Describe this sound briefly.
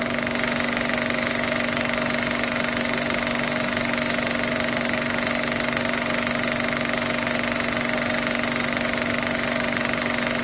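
A steady, unchanging mechanical running noise with a constant hum that holds the same pitch throughout.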